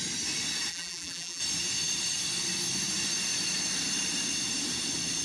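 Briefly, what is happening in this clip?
Freight train of covered hopper cars rolling past close by, its wheels rumbling steadily on the rails.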